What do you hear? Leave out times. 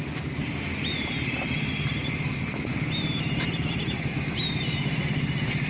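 A small engine running steadily, slowly growing louder. Three short high chirps sound over it.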